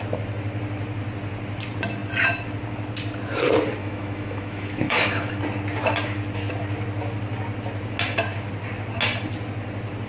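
Metal spoon clinking against a glass bowl, about nine short irregular clinks, the sharpest a little after four and a half seconds in.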